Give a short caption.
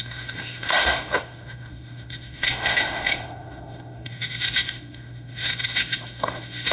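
Kitchen knife slicing and paring crisp, sour green apples in the hand: irregular crunching cuts and scrapes through the fruit, with a few sharp clicks as pieces or the blade touch the plastic cutting board.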